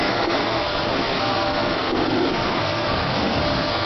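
A Bengal cat's brief, soft coo-like trill about two seconds in, over faint room hiss, with a couple of light taps near the start.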